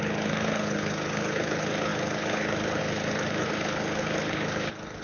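Cobra M41C petrol lawnmower's Cobra DG350-series engine, just pull-started, running steadily at its fixed speed. About four and a half seconds in, the sound cuts off abruptly to something quieter.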